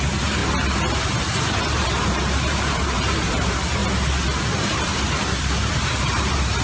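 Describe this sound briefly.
Water jetting under high pressure from a burst underground water main: a loud, steady hiss of spray that does not let up.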